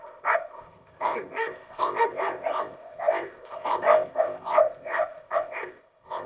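A German Shepherd-type dog barking in a rapid series, about three barks a second, with a brief pause about half a second in.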